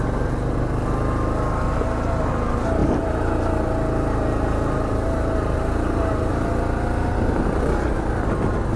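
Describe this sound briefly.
ATV engine running as the quad is ridden over a rocky dirt trail.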